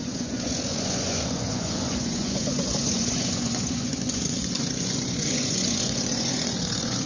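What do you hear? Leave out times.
Small-engine boonie bikes (homemade minibikes) racing, their engines running hard, with the pitch rising and falling as they accelerate and pass.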